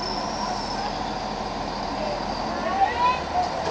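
NordWestBahn diesel multiple unit standing at the platform with its engines running: a steady rumble and noise, and a high steady whine that slowly fades over the first two seconds. A brief sharp high sound about three seconds in.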